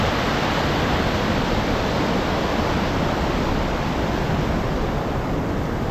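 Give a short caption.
Steady roar of a monsoon waterfall's rushing water.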